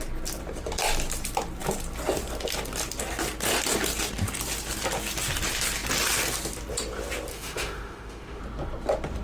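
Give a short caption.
Cellophane wrapping crinkling and tearing as a trading-card box and its packs are unwrapped by hand, with scattered light clicks and cardboard being handled.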